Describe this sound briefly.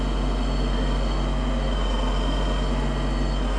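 TYM tractor running with its loader-mounted Lane Shark hydraulic brush mower spinning and cutting dry brush: a loud, steady drone with a deep hum.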